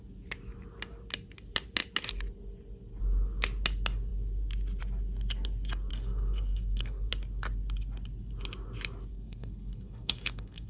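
Small hard-plastic doll and clip-on plastic dress pieces clicking and tapping together as they are handled and the doll is pressed into its dress. The clicks come in several quick clusters.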